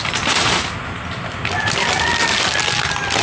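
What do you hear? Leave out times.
Plastic snack packets crinkling and rustling as they are handled and put down.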